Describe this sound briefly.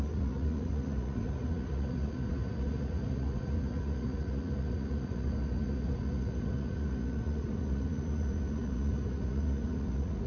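Rear-mounted Rolls-Royce BR715 turbofan of a Boeing 717-200 running on final approach, heard from inside the cabin at a seat beside it: a steady roar with a deep drone and a few steady whining tones that waver slightly in pitch.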